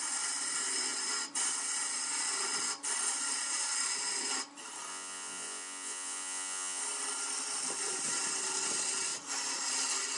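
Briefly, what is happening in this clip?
Wood lathe spinning a glued-up wooden vase blank while a hand-held turning tool cuts into it.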